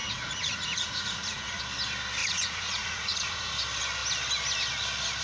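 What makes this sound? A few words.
tractor engine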